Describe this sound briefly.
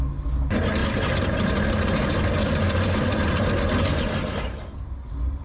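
Dutch barge's diesel engine running steadily.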